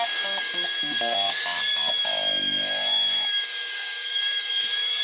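Table-mounted router running at speed with a steady high whine, its bit cutting into the outside of a warped wooden stave snare-drum shell to true it round. Irregular cutting chatter comes in the first half. At the very end the whine starts to fall away as the router winds down.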